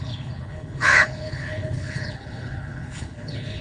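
A bird calls once, a short harsh call with a falling pitch about a second in, over a faint low background hum.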